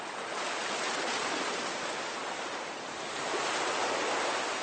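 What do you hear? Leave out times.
Gentle surf breaking on a sandy beach: waves wash in and recede.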